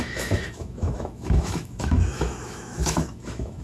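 Wet, coffee-soaked paper being handled in a plastic tub: soft, irregular rustling and slapping of sodden sheets as they are lifted and laid back down, with a couple of dull thumps against the tub about halfway through.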